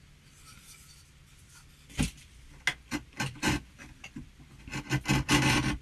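Bench chisel paring small shavings off the corner of a beech plane body: a few short scraping cuts starting nearly two seconds in, then a quicker run of strokes about five seconds in.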